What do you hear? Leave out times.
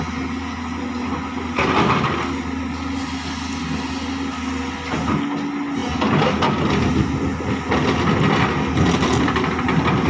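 JCB tracked excavator's diesel engine working under load, with the hydraulics driving the bucket through rocky soil.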